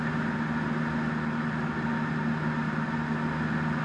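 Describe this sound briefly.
Piston engine and propeller of a single-engine light aircraft in flight, heard inside the cabin as a steady drone.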